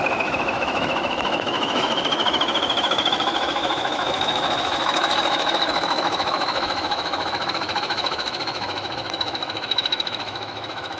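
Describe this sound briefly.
Class 20 diesel locomotive's English Electric eight-cylinder turbocharged engine working as the loco pulls away.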